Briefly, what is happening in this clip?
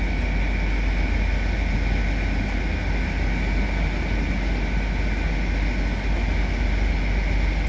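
Diesel train running close by.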